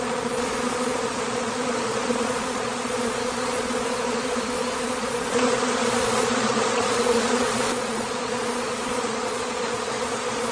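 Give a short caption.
Honey bees buzzing in flight.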